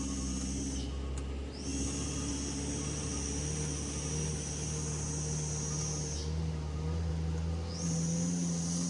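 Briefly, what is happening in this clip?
Truck engine heard from inside the cab, running steadily on a winding mountain descent, its pitch shifting a few times with changes of speed or gear.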